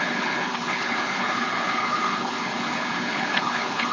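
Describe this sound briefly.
DC servo motors of a homemade CNC router, run by GeckoDrive G320X drives, giving a steady, quiet whine of several pitches as the gantry jogs along the X axis.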